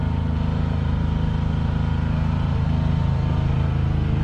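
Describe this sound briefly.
A large engine idling steadily: a low, even drone.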